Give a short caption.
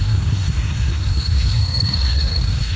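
Steady, uneven low rumble of wind buffeting the microphone outdoors.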